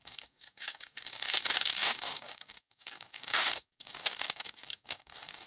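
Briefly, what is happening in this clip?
Foil wrapper of a Magic: The Gathering collector booster pack being torn open and crinkled by hand.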